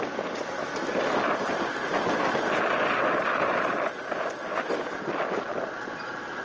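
Wind buffeting the microphone in gusts, strongest around the middle and easing near the end, over the low sound of a truck.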